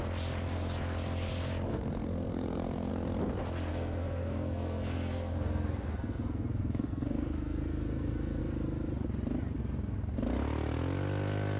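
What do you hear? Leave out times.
Yamaha Grizzly 700 ATV's single-cylinder engine running at a steady cruise, heard from the rider's seat.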